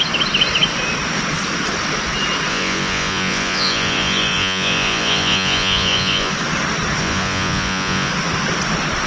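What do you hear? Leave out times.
Outdoor summer ambience: a steady high-pitched insect drone.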